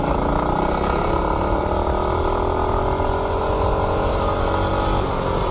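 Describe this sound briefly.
Mini bike's single-cylinder Predator-based engine, governor removed, running at full throttle as the bike accelerates hard from a standstill.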